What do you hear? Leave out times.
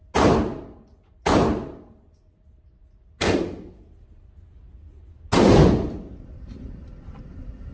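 Five gunshots fired at a paper target, each with a long echoing tail off the concrete walls of an indoor range.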